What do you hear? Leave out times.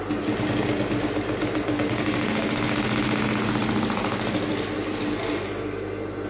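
Industrial sewing machine stitching down a boning casing through layered fabric.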